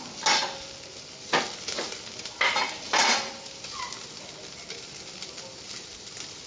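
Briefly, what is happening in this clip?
Meat sizzling on a wire grill rack over a clay charcoal stove, with a steady hiss. Repeated sharp clicks and scrapes of metal tongs against the rack and meat break in as the pieces are turned.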